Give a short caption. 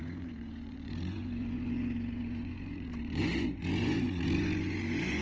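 Fiat Panda's engine revving up and down again and again as it pushes a round hay bale through a stubble field.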